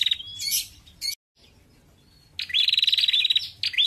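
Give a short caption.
Female prenjak calling.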